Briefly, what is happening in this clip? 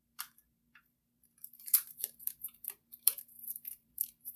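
Sticky tape pulled from a plastic desk dispenser, torn off and pressed over a cassette's write-protect notches, with the plastic cassette shell handled: a scattered run of short clicks, taps and rips with brief pauses. Covering the notches is what lets a commercial tape be recorded over.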